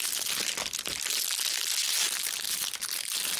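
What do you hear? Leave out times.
Wrapped packs of trading cards and their cardboard boxes crinkling and rustling as the boxes are opened and the packs taken out and stacked.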